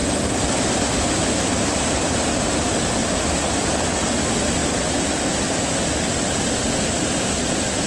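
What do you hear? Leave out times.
Steady rushing of Helmcken Falls, a tall waterfall, its water pouring down without let-up.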